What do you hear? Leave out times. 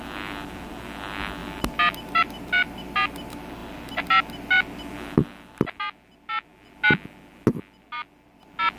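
Telephone keypad tones from a BellSouth MH9934BK cordless handset: short tone beeps in quick runs as the buttons are pressed repeatedly.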